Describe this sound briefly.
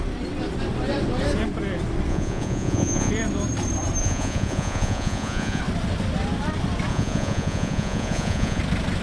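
Box truck engine running close by with a steady low rumble, the truck moving slowly through street traffic, with people's voices around it.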